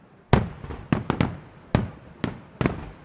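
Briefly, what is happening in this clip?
Aerial firework shells bursting in quick succession, about a dozen sharp bangs with echoing tails.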